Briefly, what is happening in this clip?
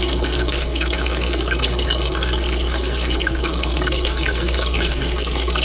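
Saltwater aquarium's water circulation: a steady trickling and bubbling over a low steady hum.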